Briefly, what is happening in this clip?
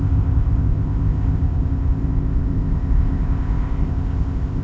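Steady low rumble of a car driving along a road, engine and tyre noise heard from inside the car.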